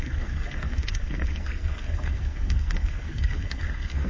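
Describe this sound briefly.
Muffled underwater rumble picked up by a camera in a waterproof housing while it moves over a rocky seabed, with scattered faint clicks and crackles.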